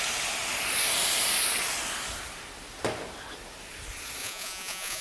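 Seasoning liquid of squeezed ginger, green onion and soy sauce hitting a hot pan around a fried whole snapper, hissing and sizzling as it flashes into steam. The hiss swells about a second in and dies down after two seconds, with one sharp click about three seconds in.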